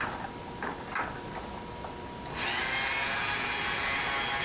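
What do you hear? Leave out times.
A few faint handling taps.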